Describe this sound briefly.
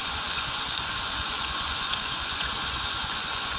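Waterfall pouring steadily into a stream, a constant rushing wash of water with little sharp splashes now and then.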